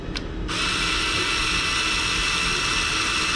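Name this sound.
cordless drill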